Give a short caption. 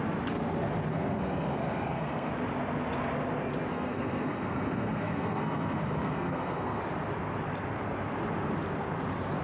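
Transfer tape being peeled off a vinyl dash decal.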